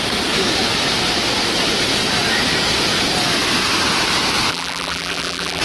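Steady rushing of a small waterfall cascading over rocks.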